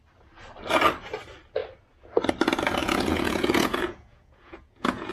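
A dull knife sawing through packing tape and cardboard on a parts box: a short scrape about half a second in, then a long rasping cut of about a second and a half, and another short scrape near the end.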